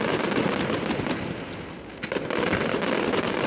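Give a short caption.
Aerial fireworks display.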